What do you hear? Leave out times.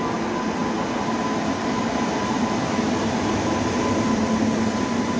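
Passenger express train rolling slowly alongside the platform: a steady rumble of wheels and running gear as the locomotive.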